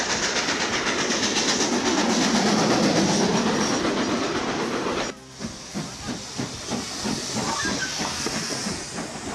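GWR King class steam locomotive No. 6023 King Edward II running past at speed: a loud rush of steam hiss with fast exhaust beats that swells to a peak about three seconds in. After a sudden change about five seconds in, the tender and coaches roll close by with a steady clicking of wheels over rail joints, about three clicks a second.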